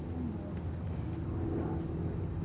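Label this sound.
cricket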